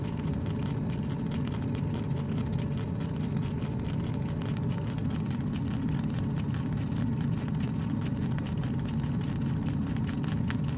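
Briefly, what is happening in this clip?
Laser engraver running while it engraves a pine board: a steady low machine hum.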